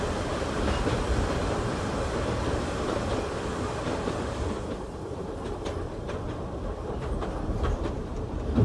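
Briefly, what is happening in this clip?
Inside a passenger coach of the Oigawa Railway Ikawa Line running, with wheels clacking over rail joints under a steady rumble.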